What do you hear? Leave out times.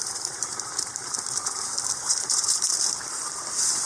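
Mutton stock and vegetables simmering and sizzling in a steel pan over a gas burner, a steady hiss. A few louder crinkling rustles come from a paper spice sachet being handled.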